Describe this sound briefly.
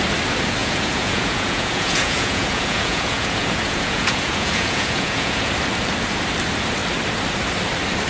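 Steady rain falling, an even hiss that holds its level throughout, with a few brief louder moments spread through it.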